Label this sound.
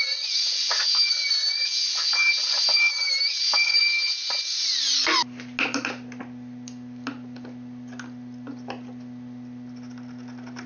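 sander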